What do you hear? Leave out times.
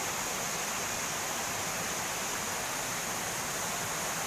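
Waterfall: the steady rush of water falling onto rocks.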